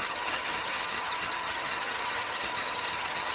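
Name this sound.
angle grinder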